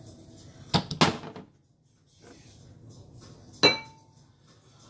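Two sharp knocks of kitchenware about a second in, trailing into a brief rattle, then a single clink of a glass jar that rings on for a moment.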